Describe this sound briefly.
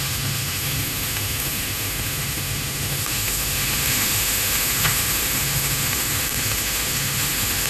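Lamb cutlets sizzling in hot oil in a cast-iron skillet.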